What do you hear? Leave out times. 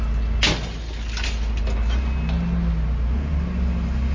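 Light scrap iron being thrown off a trailer onto a scrap pile, clanging and crashing at irregular intervals, over the steady drone of an engine running throughout, its pitch shifting now and then.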